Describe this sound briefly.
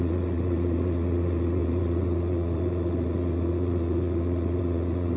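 Steady low mechanical drone with several constant hum tones, unchanging throughout.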